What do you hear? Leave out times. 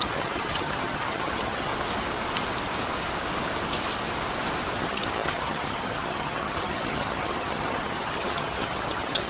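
Heavy rain pouring steadily, an even hiss with scattered sharp drop taps.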